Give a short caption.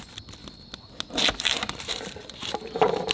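Knife peeling and slicing a raw onion on a wooden cutting board: papery skin crinkling and tearing, and crisp cuts through the onion, in irregular clusters of short strokes.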